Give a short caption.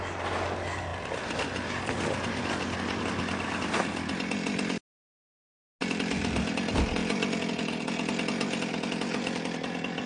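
A chainsaw engine running in two stretches, each cut off suddenly.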